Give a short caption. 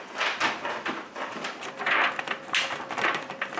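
A stick of butter rubbed back and forth over a thin disposable aluminium foil baking pan, the foil crinkling and scraping in irregular strokes.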